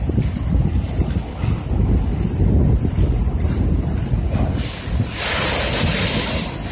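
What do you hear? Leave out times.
Choppy lake waves crashing and splashing against a concrete seawall.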